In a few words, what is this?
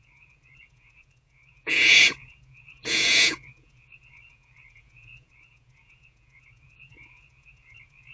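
barn owl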